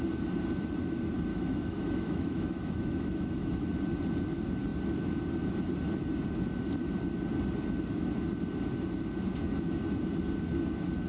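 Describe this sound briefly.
Steady cabin rumble inside a Boeing 747-400 on approach: airflow and its four Rolls-Royce RB211 turbofans heard from a window seat over the wing, with flaps extended.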